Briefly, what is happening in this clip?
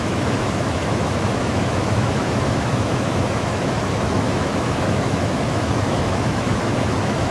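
Steady rush of water pouring over a low weir and running through a shallow, rocky river.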